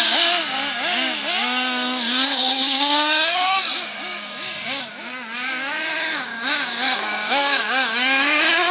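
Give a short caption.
Radio-controlled off-road buggies' small high-revving engines, several at once, repeatedly revving up and dropping back as the cars race around a dirt track.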